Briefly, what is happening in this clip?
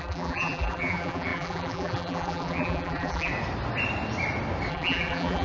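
Common (Egyptian) bulbul calling: short, clear notes in quick little groups, repeated over and over, over a steady background hum.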